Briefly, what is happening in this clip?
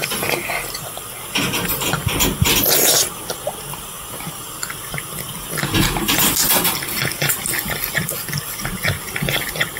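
A cat eating soft flaked fish.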